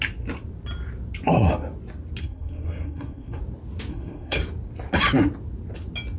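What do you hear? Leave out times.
Eating sounds from a man at a meal: chewing and mouth noises, with light clicks of metal chopsticks against a dish.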